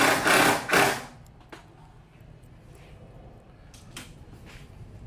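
Cordless drill driving a screw into a wooden 2x2 backing strip, in about three short bursts, with a brief falling whine. It stops under one and a half seconds in, and a few faint clicks and knocks follow.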